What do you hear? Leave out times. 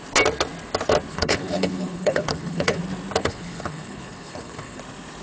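Sharp clicks and light knocks at uneven spacing, some much louder than others, around a key-wound Hermle Westminster wall clock's wooden case, with the clock's movement ticking among them. No chime sounds.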